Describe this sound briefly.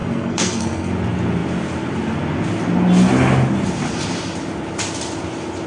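Tent pole and nylon tent fabric being handled as a pole is bent into an arch.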